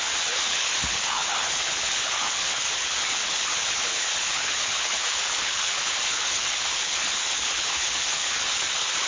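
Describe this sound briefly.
Waterfall and rocky cascade rushing steadily, an even hiss that does not change, with faint distant voices.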